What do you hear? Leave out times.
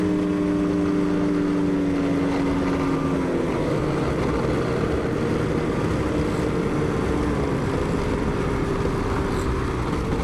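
Engine of a small vehicle running as it is ridden along a snowy trail.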